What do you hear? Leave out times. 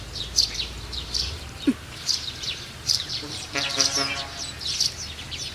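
Birds chirping over and over in short, high, falling notes.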